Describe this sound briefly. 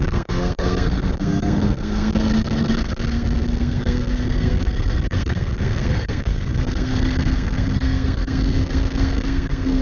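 Sport motorcycle engine running at road speed under heavy wind rush.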